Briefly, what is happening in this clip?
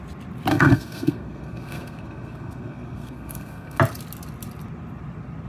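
Apple cubes dropped by hand into the plastic bowl of a small food chopper.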